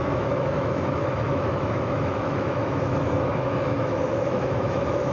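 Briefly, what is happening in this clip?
MTR M-Train heard from inside the car while running: a steady rumble with a held whine throughout.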